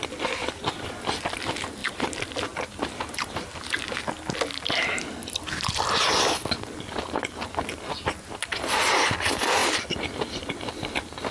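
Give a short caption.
Close-up eating by mouth: chewing and crunching of rice with raw vegetables such as cucumber, lettuce and green chilli, a dense run of wet crunches and clicks. Now and then a louder, longer mouth sound as food is taken in.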